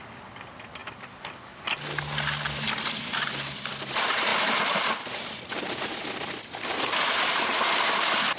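Dry bagged concrete mix (Sakrete) poured into a plastic bucket: a gritty rushing hiss that starts about one and a half seconds in, with two loud pours, one around three and a half seconds in and a longer one near the end.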